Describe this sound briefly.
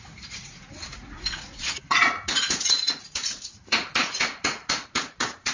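Hammer blows shattering a ceramic toilet bowl, each strike cracking the porcelain and setting loose shards clinking and rattling across a tiled floor.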